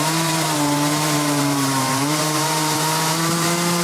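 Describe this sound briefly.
A McCulloch 335 two-stroke chainsaw running at full throttle as it cuts through a log.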